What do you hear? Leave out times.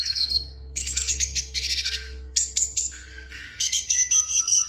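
Cucak cungkok (orange-bellied leafbird) singing. It gives long runs of loud, rapid, high-pitched chattering and trilling phrases.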